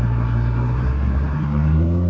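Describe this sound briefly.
Lexus IS350's 3.5-litre V6 heard at the tailpipe through an HKS Hi Power catback exhaust and Invidia midpipe, holding steady revs while driving.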